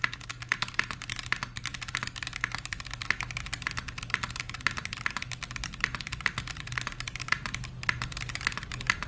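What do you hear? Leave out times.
Continuous fast typing on a TX60 v1 60% mechanical keyboard: lubed Zealios v1 67g tactile switches on a sandwich-mounted brass plate, with GMK keycaps clacking in a dense, unbroken run of keystrokes.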